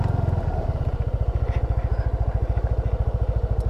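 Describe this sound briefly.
Small motorcycle engine running as it is ridden off-road.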